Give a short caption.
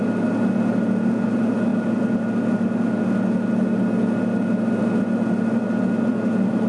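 Pilatus PC-12's single PT6A turboprop engine and propeller in cruise, heard from inside the aircraft as a loud, steady drone with a thin steady whine above it.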